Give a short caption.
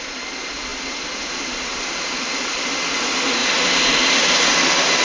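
DB class 143 electric locomotive and double-deck coaches rolling into the station.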